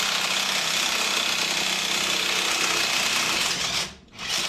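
Parkside cordless impact wrench hammering steadily for nearly four seconds as it undoes a bolt, then stopping. Two short scraping sounds follow near the end.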